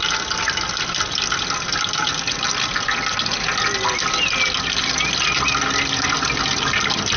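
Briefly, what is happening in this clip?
Old engine coolant draining from a Honda CB500F's coolant drain hole in a steady splashing stream onto paving stones.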